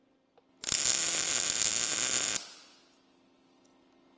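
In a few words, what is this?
arc welder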